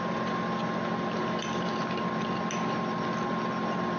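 A metal fork tapping a ceramic plate twice while scooping rice, two short clicks about a second apart, over a steady background hum with a thin high tone.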